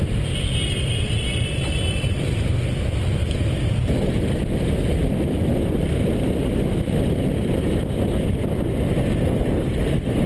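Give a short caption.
Motorbike riding through dense city traffic: a steady low rumble of engine, road and wind noise on the helmet-mounted microphone.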